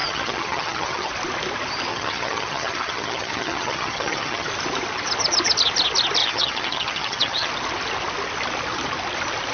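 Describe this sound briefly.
The Erlauf river rushing over stones and small rapids, a steady rush of water.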